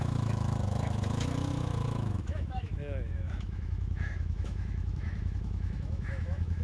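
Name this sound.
UTV engine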